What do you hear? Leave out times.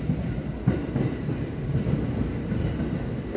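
Kintetsu 8000 series and 1252 series electric train pulling in and rolling past, a steady rumble with the clickety-clack of its wheels over the rail joints as the cars go by.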